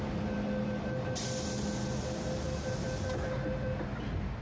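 MTR M-Train electric multiple unit standing at a station platform. The carriage hums with a steady rumble and faint steady tones. A sharp hiss of air starts about one and a half seconds in and lasts about two seconds.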